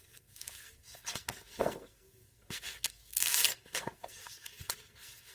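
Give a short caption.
Paper folders and clear plastic sleeves being handled and leafed through, with irregular rustling, crinkling and sharp clicks.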